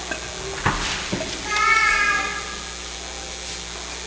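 Two knocks at the lectern, about a second in and again half a second later, as the reader handles the book near the microphone. Then a brief, high-pitched squeak lasting under a second.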